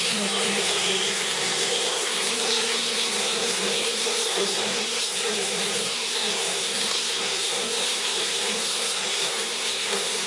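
Random orbital sander with a dust-extraction hose attached, running steadily on a wooden cabinet door frame: a constant motor whine over the hiss of the sanding pad and the extraction airflow.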